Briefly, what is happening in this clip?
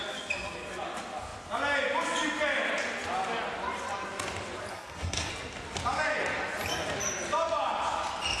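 Indoor handball game in a sports hall: players shouting and calling to each other over the ball bouncing and thudding on the court floor, all echoing in the hall.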